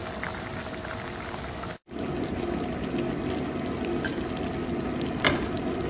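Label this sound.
simmering soup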